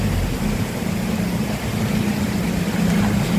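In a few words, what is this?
car engine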